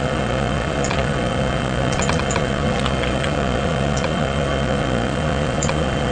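Scattered clicks of a computer mouse and keyboard, single and in small clusters, over a steady low hum.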